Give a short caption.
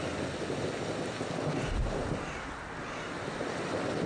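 Steady rushing noise like wind.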